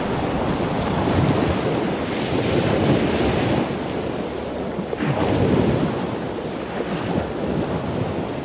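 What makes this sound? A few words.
ocean waves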